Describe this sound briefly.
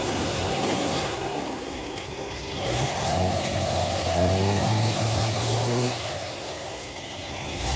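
Chainsaw running and cutting wood.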